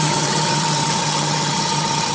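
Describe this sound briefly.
Kar-Pol 216 pneumatic seed-tray seeder running with a steady motor hum.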